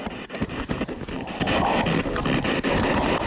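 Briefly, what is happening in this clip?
P-SB7 spirit box sweeping through radio stations.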